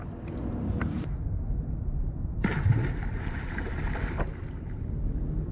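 Steady wind rumble on the microphone, with a splash about two and a half seconds in as a released largemouth bass drops back into the pond and the water washes briefly after.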